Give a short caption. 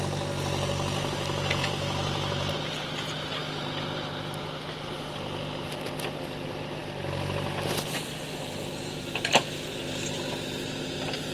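JCB backhoe loader's diesel engine running steadily at working revs.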